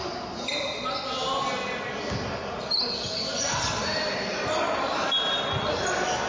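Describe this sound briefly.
Basketball game in an echoing indoor hall: the ball bouncing on the court, short high squeaks, and players' voices.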